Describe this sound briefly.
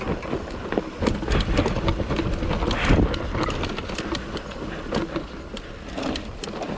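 Bike rattling and knocking unevenly over rough trail ground, with rushing wind noise.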